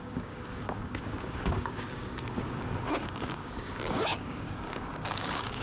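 The zipper of a black zip-around portfolio being pulled open in a couple of rasping strokes, with handling clicks and rustles. There is a single low thump a little under two seconds in.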